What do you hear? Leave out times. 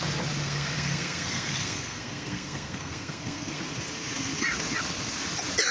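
Steady rushing hiss of a handheld electric heat gun blowing, over the running noise of road traffic.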